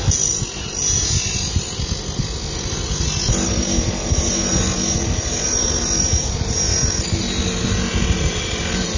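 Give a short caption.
Electric bench motor spinning a wire brush wheel, with the metal frame of a toy revolver pressed against it: a steady scratchy rasp over the motor's hum, cleaning the old metal.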